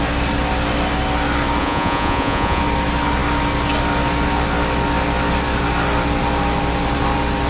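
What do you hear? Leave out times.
Steady mechanical hum of a motor running continuously, holding several even tones over a low rumble, with no change in pitch or level.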